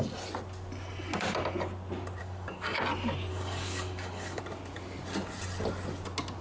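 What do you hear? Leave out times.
Fresh engine oil poured from a plastic oil drum through a flexible spout into a funnel on the engine's oil filler, heard as a run of small, faint ticks and taps of the drum being handled.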